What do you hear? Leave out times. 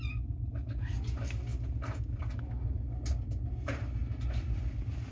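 A hand stroking kittens' fur on a fleece bed, making soft rustles and small scuffs over a steady low rumble.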